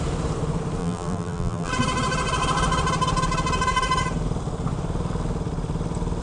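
Single-cylinder engine of a KTM RC 200 motorcycle running steadily while being ridden. About one and a half seconds in, a high fluttering tone with several evenly spaced pitches sounds for about two and a half seconds.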